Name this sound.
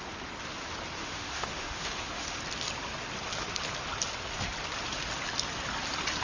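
rushing noise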